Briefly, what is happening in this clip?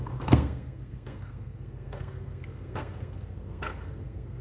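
Brother MFC-J2330DW inkjet printer printing.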